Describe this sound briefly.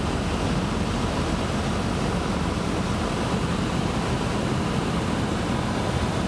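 Cabin noise of a Cessna 152 landing: the four-cylinder Lycoming engine's drone mixed with rushing air.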